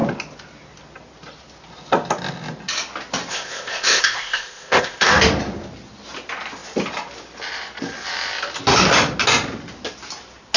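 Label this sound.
cordless drill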